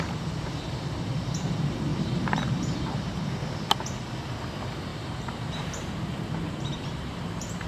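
Outdoor background of a steady low rumble with small birds chirping, short high chirps scattered through it. A single sharp click comes about three and a half seconds in.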